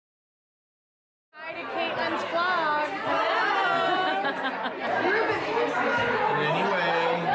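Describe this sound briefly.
Three short, sharp clicks in quick succession, a gap of dead silence.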